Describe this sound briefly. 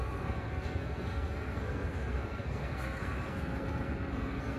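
Automatic tunnel car wash machinery running.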